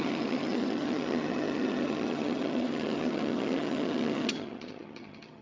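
Rooftop AC condenser test-run with its newly replaced fan blade: the fan runs with a loud, steady rush of air and a steady hum. Near the end there is a click as the power is cut, and the fan winds down quickly. The new blade is spinning properly on the motor shaft.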